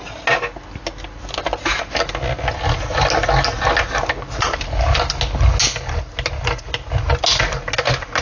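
A paper leaf and a metal die in a plate sandwich being run through a small die-cutting machine: a low grinding rumble from about two and a half seconds in, with clicks and knocks from the plates being handled.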